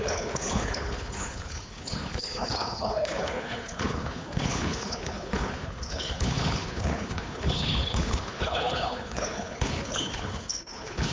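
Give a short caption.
A basketball bouncing repeatedly on a hardwood gym floor during play, with players' voices calling out over it.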